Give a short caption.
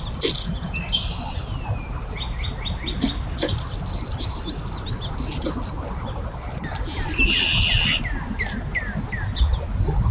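Small birds chirping in a marsh.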